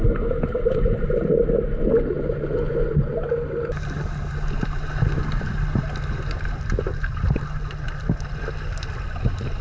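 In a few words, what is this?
wind, underwater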